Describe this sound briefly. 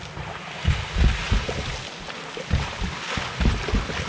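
Steady rushing water, with wind buffeting the microphone.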